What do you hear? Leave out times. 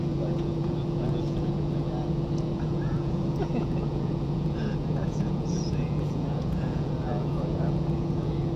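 Airliner jet engines heard from inside the cabin during takeoff: a steady drone with a low hum.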